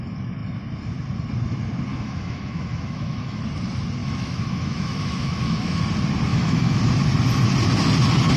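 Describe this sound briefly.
KAI diesel-hauled passenger train approaching and passing.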